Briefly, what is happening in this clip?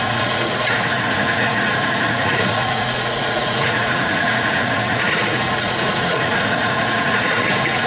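Bench drill press running steadily with a countersink bit cutting the burrs off the back of drilled holes in a small steel armour plate.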